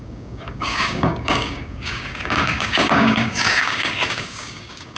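Soft rustling of a paperback picture book's pages being handled and turned, with a few light clicks and taps of fingers on the paper.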